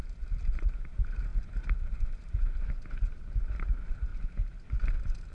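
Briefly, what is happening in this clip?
Mountain bike descending a dirt forest singletrack at speed: steady rumble of tyres and wind buffeting the bike-mounted camera's microphone.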